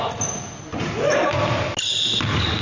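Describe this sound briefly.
Live basketball game sound in a large gym: a basketball bouncing on the hardwood court, mixed with indistinct shouts and calls from players. The hall gives it an echo.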